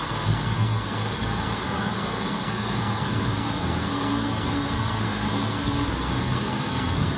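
Steady rush of water from an indoor sheet-wave surf simulator, a thin sheet of water pumped up its padded slope, with a low, even hum underneath.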